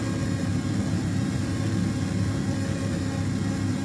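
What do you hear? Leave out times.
Live noise set played loud through a PA: a dense, steady low rumble with a few held tones above it and no beat.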